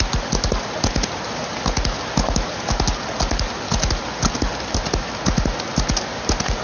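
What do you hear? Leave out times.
A horse's hooves galloping, an even, unbroken rhythm of hoofbeats, over a steady hiss of rain.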